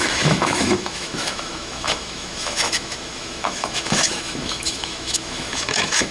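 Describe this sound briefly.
Stiff cardboard packaging being handled: a box and its flaps sliding and rubbing against each other.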